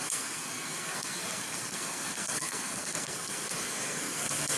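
Steady outdoor background hiss broken by about a dozen short, sharp clicks and crackles at irregular intervals, the loudest about a third of a second in.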